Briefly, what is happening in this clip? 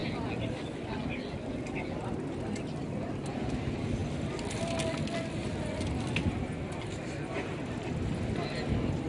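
Street ambience of many people cycling past on a car-free road.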